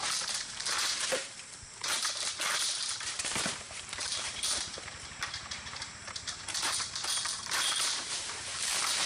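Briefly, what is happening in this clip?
Pole-mounted harvesting sickle (egrek) cutting into oil palm fronds and wedged fruit-bunch stalks high in the crown: repeated, irregular sharp rasping strokes and cracks.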